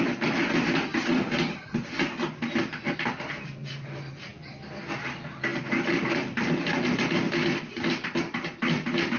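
A small dog's front paws rapidly scratching and batting at a cardboard box, a fast run of scrapes and taps. It eases off for a few seconds around the middle, then starts up again.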